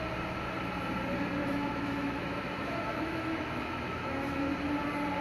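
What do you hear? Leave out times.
Steady droning room hum with a constant thin whine running over it.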